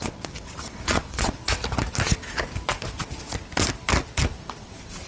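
Tarot deck being shuffled by hand: an irregular run of sharp card clicks and flicks.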